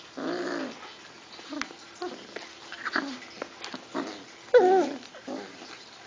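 Basset hound puppies whimpering and yipping in short pitched calls while they play-wrestle; the loudest is a wavering cry falling in pitch about four and a half seconds in.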